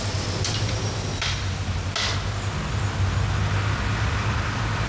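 Three knocks on a front door with its small metal door knocker, about three-quarters of a second apart, each louder than the last.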